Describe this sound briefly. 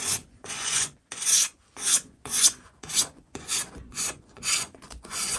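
Steel card scraper drawn along the edge of a tortoiseshell pickguard in repeated short scraping strokes, breaking the sharp edge after cutting.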